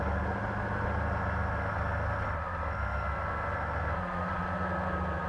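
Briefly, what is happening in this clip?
Blade 350 QX quadcopter's four electric motors and propellers running in flight, heard from the GoPro mounted on the airframe: a steady whine over a low buzz, shifting slightly in pitch now and then as it manoeuvres.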